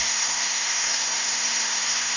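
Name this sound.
power drill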